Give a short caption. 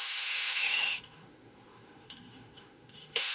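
Portable bandsaw running, its blade cutting through a carbon fiber sheet with a steady, low hiss and a faint whine. It comes in short stretches that cut off suddenly into dead silence several times.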